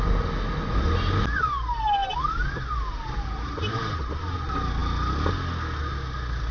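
Motorcycle engine and street traffic rumbling, with a siren-like wail that glides down and back up in pitch a few times in the middle.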